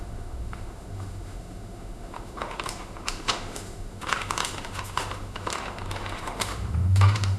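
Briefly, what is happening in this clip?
Crinkling and scattered clicks from a foil pouch of instant curry sauce being squeezed and handled.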